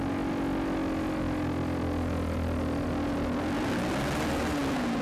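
Single-cylinder motorcycle engine of a Yamaha Jupiter MX running at steady revs through its exhaust while riding, with road and wind noise. The engine note dips briefly about four and a half seconds in and then picks up again.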